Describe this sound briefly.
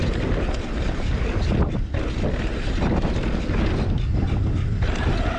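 Mountain bike descending a dirt trail, heard from a body-mounted action camera: steady wind rush over the microphone and tyre and bike rattle over bumps. A whining tone comes and goes several times.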